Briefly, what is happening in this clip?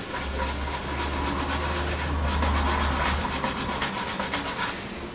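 A cloth rubbed briskly back and forth over the ABS plastic casing of a GPO 746 telephone, the acetone on it dissolving the faded surface layer to bring back the grey colour.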